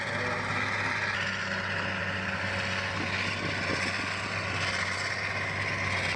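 Tracked amphibious assault vehicles' diesel engines running steadily as they drive up out of the surf onto the sand. The sound changes abruptly near the end, turning rougher with sharp knocks.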